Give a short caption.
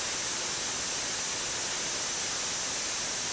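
Steady, loud cockpit noise of an F4U Corsair in flight: its Pratt & Whitney R-2800 radial engine and the rushing slipstream blend into one even hiss, with no separate engine beat heard.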